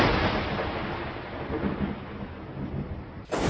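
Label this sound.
thunder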